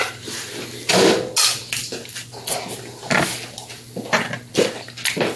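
People eating pizza: irregular smacks, clicks and handling noises, with one louder knock about half a second in.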